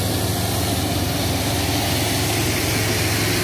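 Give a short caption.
Vehicle running with a steady low hum.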